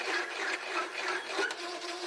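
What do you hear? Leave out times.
Circle cutter in a drill press cutting a lightening hole through thin aluminium sheet.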